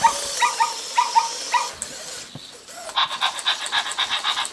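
Zoomer robot puppy's speaker playing recorded dog sounds: a quick string of short high yips, then from about three seconds in a rapid, even panting, about six pants a second.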